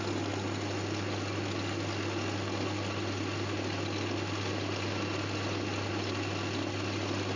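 A belt-driven charging rig running steadily: the generator turns a dynamo through a V-belt and charges a 12 V lead-acid battery, making an even, unbroken drone with a low hum and a whir. A brief click comes just after the start.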